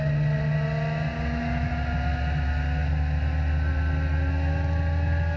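Legend race car's Yamaha four-cylinder motorcycle engine running hard at high revs, heard from inside the car. The engine note climbs slowly and steadily as the car accelerates.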